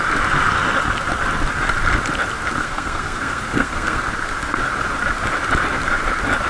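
Bicycle riding noise muffled by a waterproof camera case: a steady rush of wind and tyre rumble with a constant hum-like band above it. A few short knocks come about a second apart around the middle.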